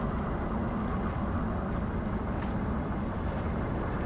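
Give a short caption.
Wind and road noise rushing over an action camera's microphone while riding an electric bike at speed, with a steady low hum from the e-bike's motor underneath.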